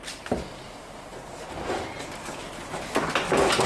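Handling noise from the plastic sections of a vertical aeroponic tower garden being gripped to be lifted apart. A single light knock comes about half a second in, and a short run of knocking and scraping follows near the end.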